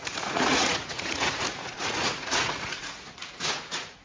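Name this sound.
wrapping paper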